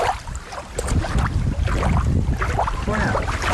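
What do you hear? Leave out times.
Water sloshing and splashing in a shallow plastic pool as a hand moves rubber bath toys through it, with wind rumbling on the microphone.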